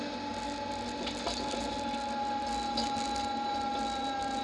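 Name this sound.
car engine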